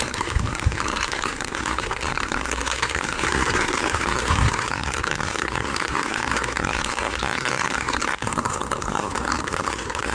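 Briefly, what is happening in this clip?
Steady rain falling, an even hiss with a few soft low thumps now and then.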